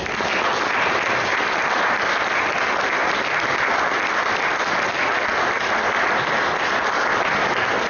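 Audience applauding, breaking out suddenly just after the start and holding steady.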